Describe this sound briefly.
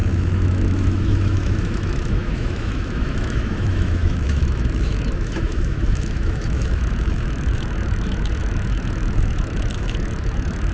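Steady riding noise from a bicycle on a paved path.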